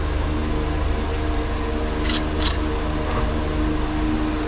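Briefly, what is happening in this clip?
Steady machine hum, an even drone of several tones from a running motor.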